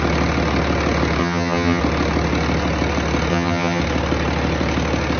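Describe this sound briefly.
1994 International DT466 turbocharged six-cylinder diesel with a mechanical injection pump, running steadily during a test run on an engine stand.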